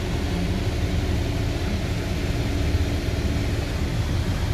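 The 2007 Chevrolet Silverado 1500's 5.3-litre V8 idling steadily: a continuous low hum with a hiss on top.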